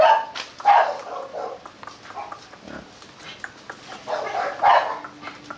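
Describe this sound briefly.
Rottweiler puppies barking and yapping in short bursts while they play at tug-of-war with a leaf.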